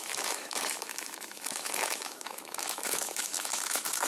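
Clear plastic wrapping on a trading card binder crinkling and rustling in irregular bursts as it is handled.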